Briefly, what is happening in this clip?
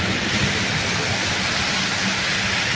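Heavy torrential rain pouring steadily, a dense hiss of downpour.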